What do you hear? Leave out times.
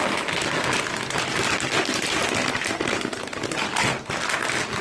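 Plastic bag of a trading-card starter pack being torn open and crinkled by hand.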